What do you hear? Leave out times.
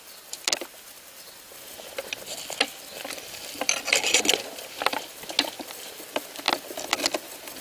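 Footsteps crunching and scuffing over rubble, glass and litter.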